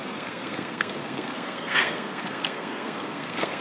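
Steady rush of a shallow river running over rocks, with a few faint crunches of footsteps on river gravel.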